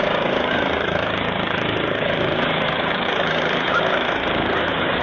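Trauma helicopter climbing away just after takeoff: loud, steady rotor and turbine noise.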